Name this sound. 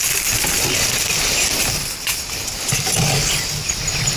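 insects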